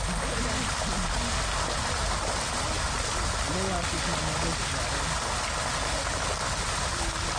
University Maribor - fountain, ambience
fountain in front of the university building